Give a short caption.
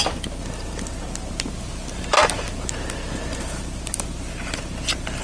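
Chunks of coal being put onto a cooking fire: two short clatters.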